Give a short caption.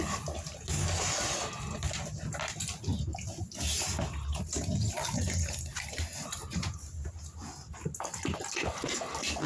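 American bully mother dog and her three-week-old puppies moving about in a wire crate: irregular clicks and scuffling, with occasional small dog whimpers.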